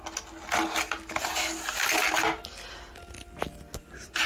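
Cardboard gift box and its plastic insert tray being handled: the tray slides out of the cardboard sleeve with scraping and rustling and is set down on a table, with a few light knocks. The loudest rustling comes about two seconds in.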